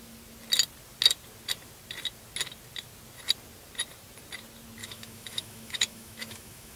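Steel lifting chain clinking in the hands as it is wrapped around a log and hooked up, in irregular light metallic clicks, over a faint steady hum.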